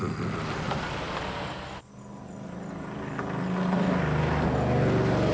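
Car engine revving and pulling away on dirt. After a sudden break about one and a half seconds in, an engine climbs in pitch and grows steadily louder as a car accelerates.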